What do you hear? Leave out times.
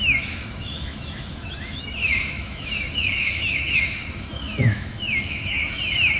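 A dense chorus of small animals calling: many short chirps, each falling in pitch, overlapping with no break over a low background rumble.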